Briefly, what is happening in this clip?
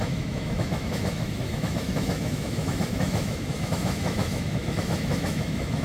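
Two diesel-hauled freight trains passing on adjacent tracks.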